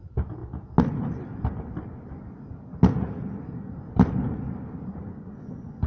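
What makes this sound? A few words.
fireworks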